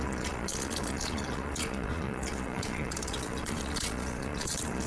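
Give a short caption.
Grilled chicken being torn apart by hand, with scattered wet, sticky clicks and squishes of greasy fingers and meat, a few sharper ticks among them, over a steady low hum.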